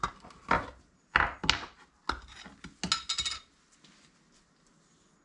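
Metal parts and hand tools clinking and knocking against each other while a classic Mini's front swivel hub is being assembled: a run of about eight sharp clinks that stops about two-thirds of the way through.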